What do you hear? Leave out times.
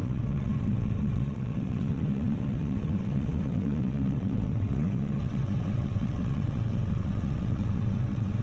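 A motorboat engine running steadily on choppy open water, over a hiss of wind and water.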